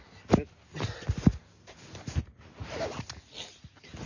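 A handheld phone being handled and moved by the person filming: a string of irregular bumps, knocks and rustles against the microphone.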